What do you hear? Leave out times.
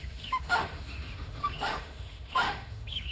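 A family of black swans calling.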